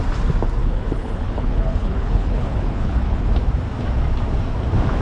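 City street ambience: a steady low rumble of road traffic from passing cars, with a few faint clicks and knocks.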